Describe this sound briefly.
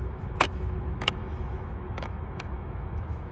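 Rubber hockey puck knocking against a tape-wrapped hockey stick as it is batted up in the air: about six sharp, unevenly spaced taps.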